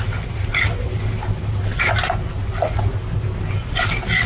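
Metal spoon scraping and clinking against a glass mixing bowl while stirring a runny flour-and-yeast paste, in short strokes at the start, about a second in, around two seconds and near the end, over a steady low hum.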